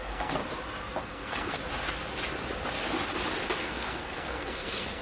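Handling noise as a backpack is picked up and slung onto the shoulders: fabric rustling with scattered light knocks and clicks, busiest in the middle, over a faint steady hum.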